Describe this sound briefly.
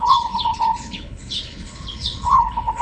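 Zebra dove (perkutut) cooing in short, rolling phrases.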